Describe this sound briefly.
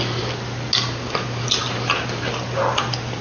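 Close-miked chewing of a mouthful of rotisserie chicken.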